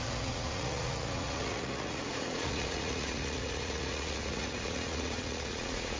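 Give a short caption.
Woodland Mills HM122 portable bandsaw mill running, its gas engine driving the band blade through a 16 ft pine log. The engine note is steady.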